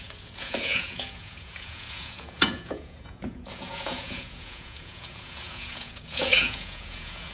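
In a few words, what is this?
stirring spoon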